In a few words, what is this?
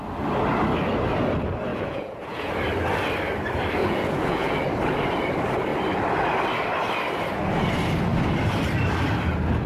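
freight train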